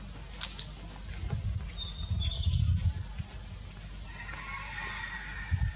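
Small birds chirping, with a fast high trill in the first half, over a low, uneven rumble.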